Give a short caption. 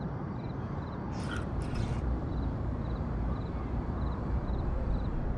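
Night-time outdoor ambience: a steady low rumble like wind.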